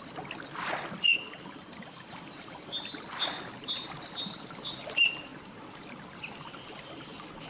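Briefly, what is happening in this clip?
Several small birds calling and singing: high whistled glides and quick trills of short notes.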